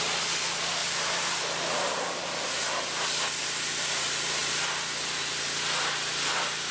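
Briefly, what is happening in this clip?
Gas pressure washer's fan-tip spray hissing loudly as it blasts against wooden fence boards, over the steady running of its small gasoline engine.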